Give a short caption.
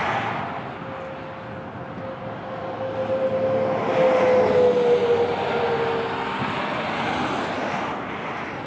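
Double-stack intermodal freight train's well cars rolling past on steel wheels.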